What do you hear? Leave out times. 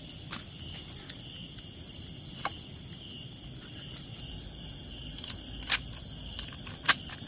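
Outdoor insect chorus: a steady high-pitched buzz.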